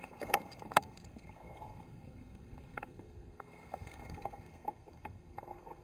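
Water lapping against a small boat's hull, with a few sharp knocks and clicks, the loudest about half a second in.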